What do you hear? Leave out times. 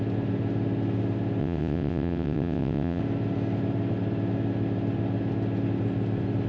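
Caterpillar motor grader's diesel engine running at a steady speed, heard from inside the cab as a constant low hum.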